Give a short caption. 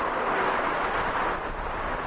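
Boeing 777F freighter's GE90 jet engines giving a steady, even roar on final approach.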